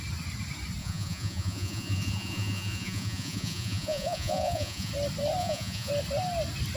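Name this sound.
dove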